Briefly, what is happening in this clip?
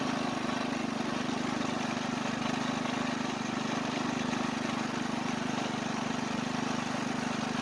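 Small engine of a ride-on scale locomotive running steadily as it pulls along the track.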